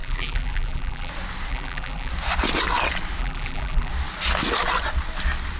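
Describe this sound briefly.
A large knife chopping giant trevally chunks on a wooden chopping block: about a dozen sharp, irregular knocks of the blade striking the wood, some close together in pairs. Birds chirp in the background.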